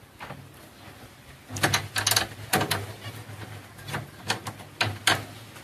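A series of short metallic clicks and rattles from a wire birdcage being handled, its door or lid catch working. They start about two seconds in and come irregularly after that.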